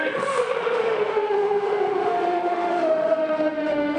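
A siren-like wail with several tones together, sliding slowly down in pitch.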